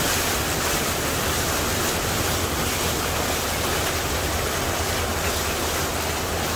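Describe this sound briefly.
Floodwater surging and splashing around the front of a vehicle as it drives through a flooded street, a steady rushing wash with a constant low engine hum beneath.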